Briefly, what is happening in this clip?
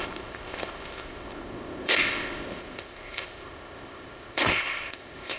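Test shots from a Bolt Crossbows Seeker crossbow pistol (80-pound draw), with its bolts striking a target bag: four single sharp cracks.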